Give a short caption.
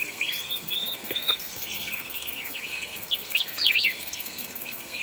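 Several small birds chirping and singing.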